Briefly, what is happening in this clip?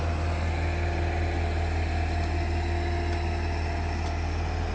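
Diesel engine of a Müller single-drum road roller running steadily close by, a loud low hum.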